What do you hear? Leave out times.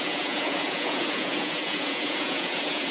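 Steady loud hum and hiss of a running CPP cast film extrusion line: its extruder drive motors and their cooling fans, with faint steady whining tones through the noise.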